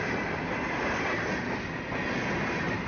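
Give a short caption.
Freight train of steel gondola cars rolling past at about 60 km/h, less than a metre away. The wheels on the rails make a loud, steady rumble, with clacks as they pass over rail joints.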